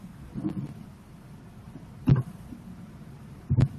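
A pause between speakers: low room tone broken by two brief knocks or clicks, one a little past halfway and one just before the end.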